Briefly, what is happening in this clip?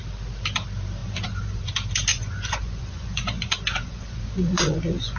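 Typing on a computer keyboard: a quick, irregular run of key presses.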